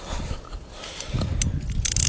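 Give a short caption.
Ratcheting combination spanner being worked back and forth by hand.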